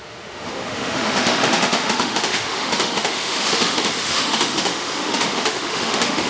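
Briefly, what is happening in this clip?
Container freight train hauled by an EH500 electric locomotive passing close at speed.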